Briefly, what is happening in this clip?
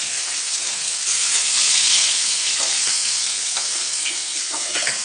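Pieces of pomfret fish sizzling as they fry in hot oil in a steel kadai, the hiss swelling loudly several times. A few sharp knocks of metal against the pan.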